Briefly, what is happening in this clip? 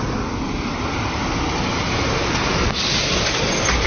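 A lorry driving past with its engine running, louder as it draws level.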